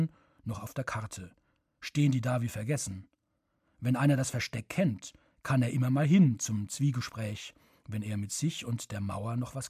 waddekath - hinter dem dorf
Produktion: Deutschlandradio Kultur/Norddeutscher Rundfunk 2009
Diesdorf, Germany, 8 August, ~21:00